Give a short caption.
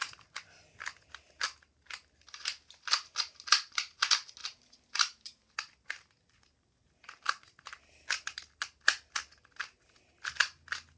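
Plastic 2x2 speed cube being turned rapidly by hand, making quick clicking turns in bursts with short pauses between them.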